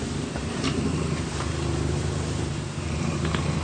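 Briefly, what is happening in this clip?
Domestic cat purring steadily, the low rumble swelling and easing with its breaths.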